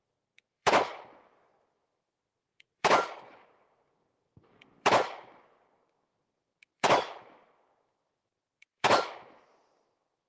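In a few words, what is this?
pistol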